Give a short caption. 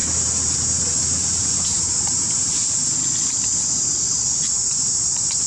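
Steady high-pitched insect chorus.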